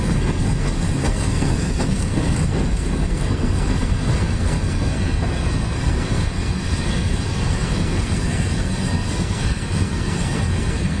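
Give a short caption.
Freight train's tank cars and covered hopper cars rolling past close by: a steady rumble and clatter of steel wheels on rail.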